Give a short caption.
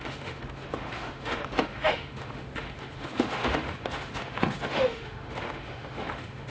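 Scattered knocks and scuffs from two people sparring with inflatable vinyl boxing pillows, shoes shuffling on gravel, with a few short vocal sounds, over a steady low hum.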